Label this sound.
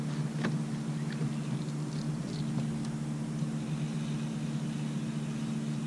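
boat motor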